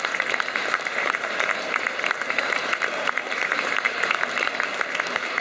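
Football stadium crowd applauding: many hands clapping in a dense, steady stream.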